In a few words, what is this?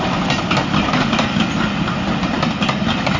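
steam train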